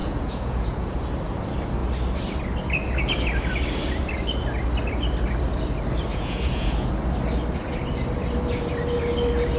慈能宮, Xincheng Township - In front of the temple
In front of the temple, Birds, The weather is very hot
Zoom H2n MS+XY
Hualien County, Taiwan, 27 August 2014